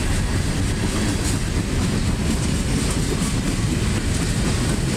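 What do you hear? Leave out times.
Freight cars of a passing train, tank cars and covered hoppers, rolling by steadily: a continuous rumble and clatter of steel wheels on the rails, with no change in pace.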